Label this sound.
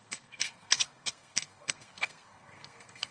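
hand trowel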